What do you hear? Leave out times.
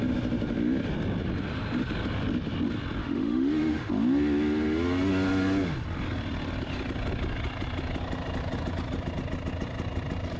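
KTM 300 XC TPI two-stroke single-cylinder dirt bike engine under way in sand, repeatedly revving up and falling back in pitch as the throttle is worked.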